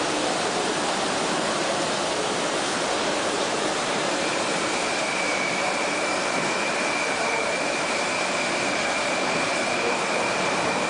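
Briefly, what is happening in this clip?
Filling machinery of a 6-litre PET bottle filling line running: a steady, loud, even machine noise.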